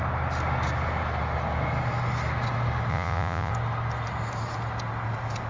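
A motor running steadily, heard as a low, even hum. Over it come light, scattered clicks and scrapes of a boning knife cutting along a snapping turtle's shell.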